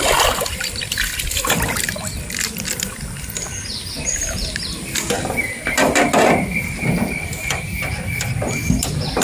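Small splashes and a few sharp knocks as a hooked fish is pulled from the water and handled on its line. A steady high tone sounds for about three seconds midway.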